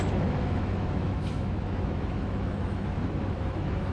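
Steady low rumble of road traffic and vehicle engines, with a few faint ticks.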